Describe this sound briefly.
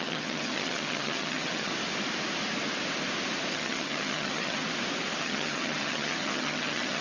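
Niagara River rapids: a steady, unbroken rush of white water.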